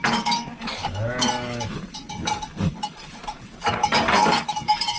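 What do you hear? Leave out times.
A herd of goats jostling and feeding, with bells clinking and repeated knocks and clatter.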